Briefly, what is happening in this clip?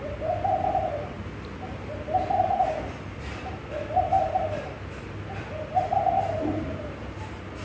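A dove cooing.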